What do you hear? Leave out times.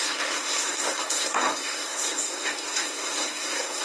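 Small clicks and taps of a wall outlet being handled during rewiring.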